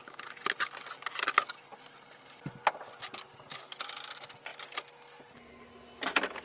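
Unboxing handling noise: scissors cutting box tape, and packing tape and wrapping being peeled and pulled off a new printer. It comes as runs of sharp clicks, crackles and rustles in three short bursts.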